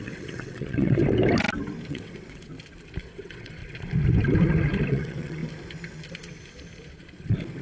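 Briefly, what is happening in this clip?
Scuba diver's regulator exhaust heard underwater.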